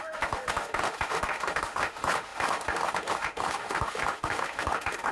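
A crowd breaking into applause all at once: dense, fast clapping from many hands.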